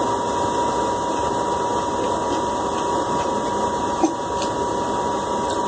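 Steady hiss with a thin, high, constant whine, with one sharp click about four seconds in.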